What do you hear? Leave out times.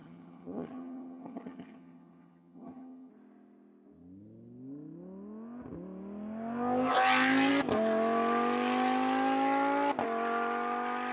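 Novitec-tuned Lamborghini Huracán EVO's V10 at full throttle. First come crackles and pops on the overrun as one pass fades out.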